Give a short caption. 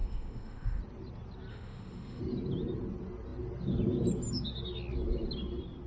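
Small songbirds chirping and singing in the hedgerows, in short calls and trills scattered throughout.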